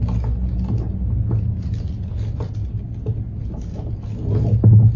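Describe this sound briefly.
Plastic beads of beaded handbags clicking and rattling against each other as the bags are picked up and handled on a table.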